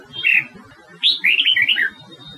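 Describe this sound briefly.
Red-whiskered bulbul singing: bright, quick warbled phrases of short gliding notes, repeated with brief pauses.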